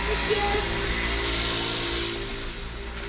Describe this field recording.
winkelkarretjes, winkelend publiek, shopping people with shopping cadle